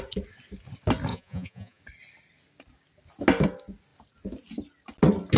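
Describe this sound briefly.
Wet squelching and slapping of hands working thick masala paste over and into a raw whole goat carcass, in irregular bursts with short pauses between them.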